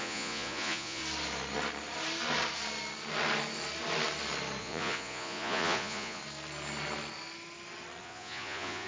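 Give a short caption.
Gaui Hurricane 550 electric RC helicopter with a Scorpion 4020-910Kv brushless motor.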